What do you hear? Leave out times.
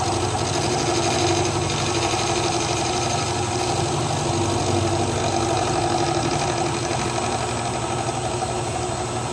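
Vertical milling machine running.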